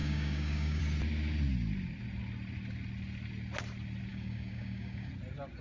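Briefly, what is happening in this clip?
A golf driver striking a ball off the tee.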